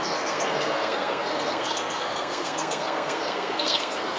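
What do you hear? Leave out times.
Small birds chirping in short, repeated calls over a steady outdoor background noise.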